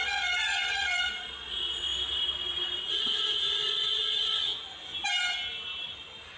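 Vehicle horns honking: a pitched honk near the start, a long held honk through the middle, and a short loud blast about four and a half seconds in, over steady background noise.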